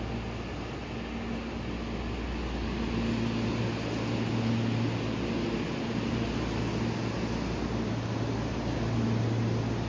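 Steady hum of a Kobe Municipal Subway 6000-series train standing at the platform, its air conditioning and on-board equipment running while it is stopped. A low drone swells up about two and a half seconds in and again near the end.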